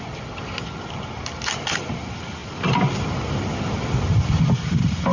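Sharp clicks and wooden knocks as a screened wooden bee package is handled and lifted off a wooden hive box: two quick clicks about one and a half seconds in, a louder knock a second later, another knock near the end, with a low rustle of handling in the last two seconds.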